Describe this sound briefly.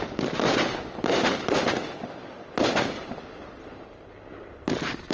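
A 36-shot, 500-gram fireworks cake firing shot after shot.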